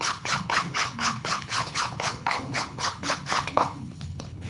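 A spoon scraping round and round a bowl of homemade slime mixture as it is stirred, a steady rhythm of about four strokes a second that stops near the end.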